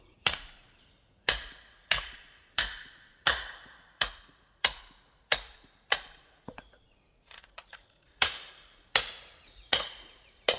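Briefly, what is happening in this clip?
Mallet blows on the back of a froe, driving it down through an upright log to split off wooden roof shingles. The blows are sharp knocks with a short ring.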